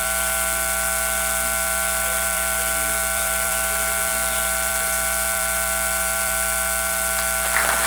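Steady electrical buzz and hum, several high steady tones over a low mains hum, from the recording or sound system. About seven and a half seconds in, an irregular patter of clicks and rustling starts over it.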